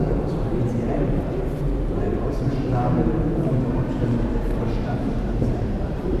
Düsseldorf, Grabbeplatz, museum - düsseldorf, grabbeplatz, k20 museum
inside the K20 museum for contemporary art at the front side during a beuys exhibition. johannes stüttgen a buys student and leader of the FIU giving a speech to some guests in front of the work zeige deine wunden
soundmap d - social ambiences, art spaces and topographic field recordings
Düsseldorf, Germany, 24 January 2011, 15:04